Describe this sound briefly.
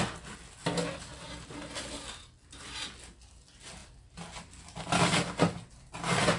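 A chef's knife slicing through crisp breaded pork cutlets (tonkatsu) on a wooden cutting board: a crunch of the fried crumb crust with each cut.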